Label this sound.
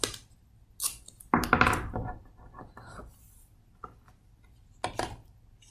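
masking tape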